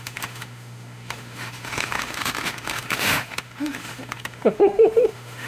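Packing paper crinkling and rustling as hands pull it open, loudest about three seconds in. A short, wavering voice sound follows about four and a half seconds in and is the loudest moment.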